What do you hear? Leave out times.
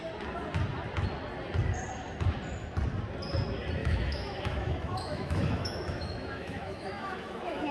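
A basketball bouncing on a hardwood gym floor as it is dribbled, in irregular thumps, with short high squeaks of sneakers on the court and background voices in a large echoing gym.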